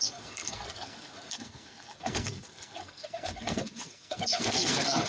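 A flock of domestic fighter pigeons cooing softly, with a louder flurry of wing flapping about four and a half seconds in.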